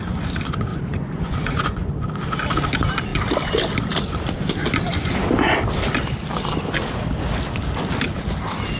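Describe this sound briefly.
Scattered clicks and handling noise from a fishing rod and baitcasting reel being worked by hand.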